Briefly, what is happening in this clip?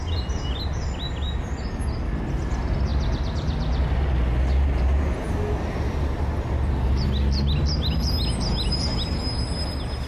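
Street traffic passing, a steady low rumble of cars and trucks.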